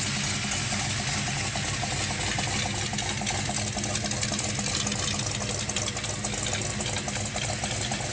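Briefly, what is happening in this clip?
Dodge Super Bee's V8 idling steadily through its exhaust.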